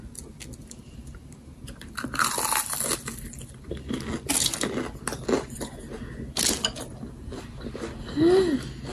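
Crunching of freshly fried shrimp tempura batter being bitten and chewed, in several bursts of crisp crackling with the loudest crunch about six and a half seconds in.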